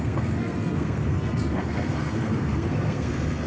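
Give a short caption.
Steady low rumble of a running engine, even throughout.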